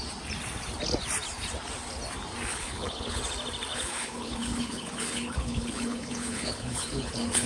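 A flying insect buzzing in a low, steady, slightly wavering hum that starts about two and a half seconds in, with a few faint high chirps and a short rapid trill over the quiet outdoor background.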